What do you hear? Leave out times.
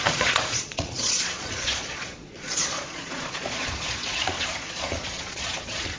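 Silicone-coated whisk beating a wet batter in a stainless steel bowl: rapid, continuous swishing and scraping against the metal, broken by a few brief pauses.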